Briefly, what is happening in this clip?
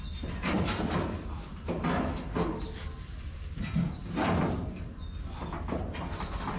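Sheet-metal running board being test-fitted by hand against a pickup truck's rear fender and body: a series of irregular metal knocks and scrapes as it is shifted into place.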